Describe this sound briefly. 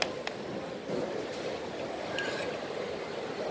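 A metal spoon clinking and scraping against a plate of rice, with half a dozen short sharp clicks scattered through, over the steady background din of a hawker centre.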